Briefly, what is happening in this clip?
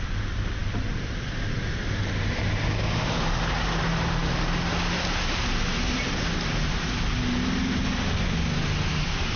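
Car driving on a rain-soaked road, heard from a microphone on its roof: steady tyre hiss and engine hum under a low wind rumble.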